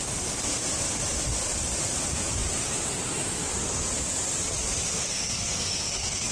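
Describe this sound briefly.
Steady rush of a shallow river running over rock, with a small waterfall upstream, heard as an even hiss.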